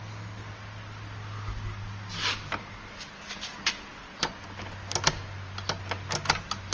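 Irregular small clicks and taps of a car door latch being handled and fitted, starting about two seconds in, over a steady low hum.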